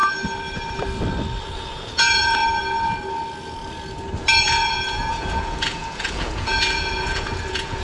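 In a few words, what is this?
church bell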